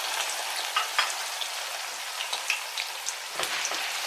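Diced raw potatoes frying in plenty of hot oil in a frying pan, just added: a steady sizzle with scattered crackles and pops.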